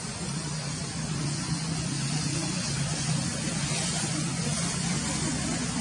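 A steady engine-like hum that holds one low pitch under a noisy rush.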